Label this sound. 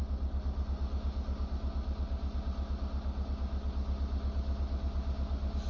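locomotive engine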